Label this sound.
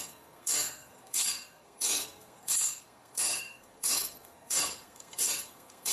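hammer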